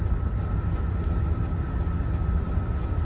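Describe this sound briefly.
Mitsubishi Fuso Aero Ace coach running, heard from inside the cabin.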